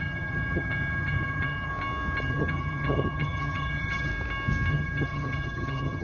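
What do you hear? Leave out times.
Railroad crossing warning bell ringing steadily, its several tones unbroken: the crossing is stuck activated with no train coming, a malfunction.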